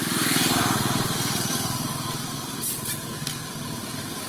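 Motorcycle engine running nearby, swelling over the first second and then slowly fading. A few short clicks sound about three seconds in.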